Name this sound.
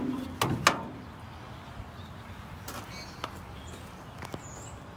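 electric ratchet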